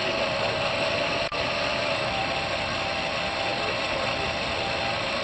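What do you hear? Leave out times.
12-volt DC motor overvolted to 32 volts running steadily as it spins a fire tornado rig: a continuous mechanical whir with a steady hum.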